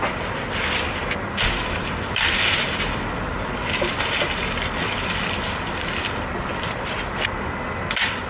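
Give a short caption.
Garden loppers snipping through thick zinnia stems.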